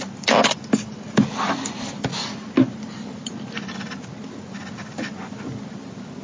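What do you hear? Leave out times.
Graphite pencil scratching on drawing paper in quick sketching strokes.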